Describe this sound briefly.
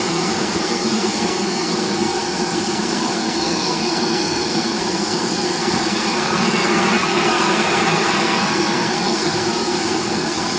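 Handheld gas blowtorch on a screw-on gas cartridge burning steadily with an even hiss, heating a knife blade red hot for hardening.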